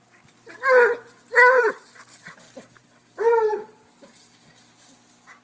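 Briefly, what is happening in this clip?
A dog barking in play, five loud barks.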